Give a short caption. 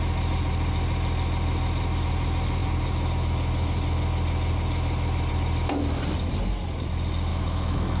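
Caterpillar 966H wheel loader's six-cylinder diesel engine running steadily.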